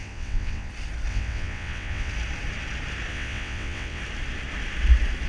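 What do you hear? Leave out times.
Skis running down a groomed slope: a steady hiss of ski edges sliding on packed snow, with an uneven low rumble of wind buffeting the action-camera microphone.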